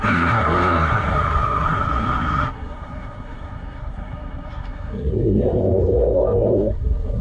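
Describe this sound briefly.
Riding sound of a Triumph Scrambler 1200 on the move in traffic: a steady low engine rumble under heavy wind noise on the microphone. The sound changes abruptly several times.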